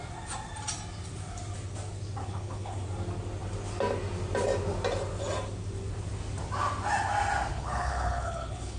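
A rooster crowing, one long call about seven seconds in, with fainter calls earlier. About four seconds in, a metal spoon knocks sharply against a stone mortar of ground chilli paste, followed by a few lighter clinks.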